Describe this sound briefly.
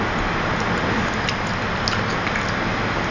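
Two people sucking a very thick milkshake through plastic straws: a steady airy hiss of sucking, broken by small mouth clicks and lip smacks about half a dozen times.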